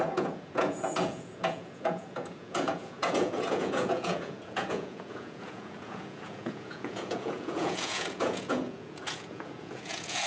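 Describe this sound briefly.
Quarters pouring out of metal laundromat coin boxes into a bucket of coins.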